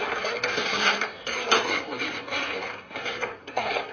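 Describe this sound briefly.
Wire whisk scraping and swishing against the bottom and sides of an enamel pot, stirring a thin wheat-starch-and-water mixture as it heats toward the boil. The strokes run on without a break.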